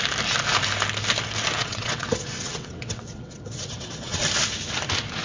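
Parchment paper crinkling and rustling as it is rolled tightly around a soft seitan sausage by hands in plastic gloves, briefly quieter around the middle.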